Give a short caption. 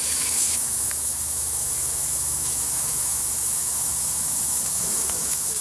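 Live-steam garden-scale model locomotive, an Accucraft Southern Pacific F4 2-10-2, standing in steam and hissing steadily. A steady low rumble runs underneath.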